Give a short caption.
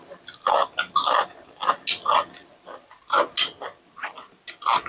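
Close-up wet chewing and biting of a spicy papaya salad.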